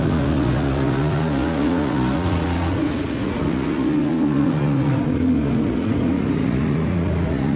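Twin-turbocharged Ford Coyote 5.0 V8 of a Mustang GT running hard on a chassis dyno. Its pitch climbs a little to about two and a half seconds in, where a short hiss comes in, then falls steadily as the engine and a high whine wind down.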